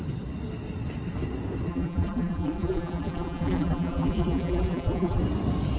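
Amtrak passenger train passing close by: steel wheels rumbling over the rail as the coaches go past, followed near the end by the Siemens Charger SC-44 diesel-electric locomotive at the end of the train.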